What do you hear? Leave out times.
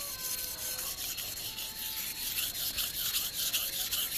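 A knife blade is stroked back and forth on a wet natural sharpening stone.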